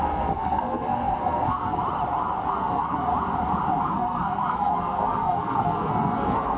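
Emergency vehicle siren sounding in a fast yelp, its pitch sweeping up and down about three times a second from about a second in, over steady street noise.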